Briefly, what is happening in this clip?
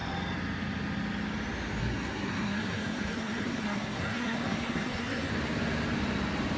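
Endeavour diesel railcar set running along the platform, its diesel engines running steadily.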